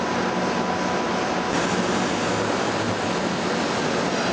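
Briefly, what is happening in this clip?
Loud, continuous din of heavy factory machinery.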